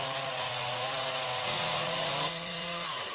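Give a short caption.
Chainsaw ripping a hard wild black cherry log lengthwise on a micro chainsaw mill, with a standard chain rather than a ripping chain. After a few short bursts.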